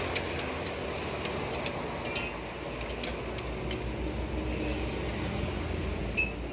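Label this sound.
hand tools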